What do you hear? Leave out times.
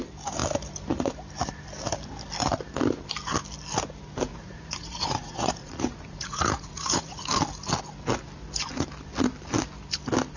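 Hard ice pieces dusted in matcha powder being bitten and crunched between the teeth. Irregular runs of sharp cracks and crunches and chewing go on all through, over a faint steady low hum.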